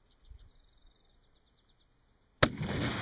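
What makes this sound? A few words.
rifle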